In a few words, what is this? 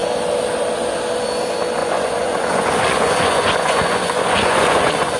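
vacuum cleaner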